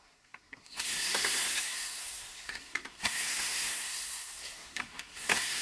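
Electric screwdriver running on screws in a TV's sheet-metal chassis, in three runs with short pauses, its motor pitch rising and falling as each screw turns.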